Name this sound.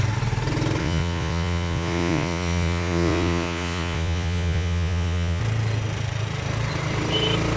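motorcycle engine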